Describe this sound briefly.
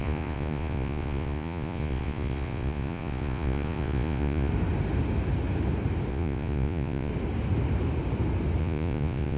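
Heavy typhoon swell: large waves breaking and crashing in a continuous low rumble of surf.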